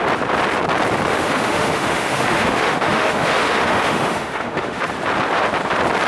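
Wind buffeting the microphone over the rush of heavy surf breaking on the beach, the noise swelling and easing in gusts.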